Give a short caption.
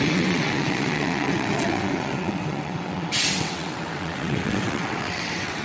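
Dubai Tram running along its track, heard from on board.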